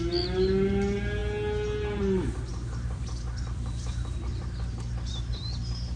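A cow moos once, a long call of nearly three seconds that rises slightly and then drops off at the end.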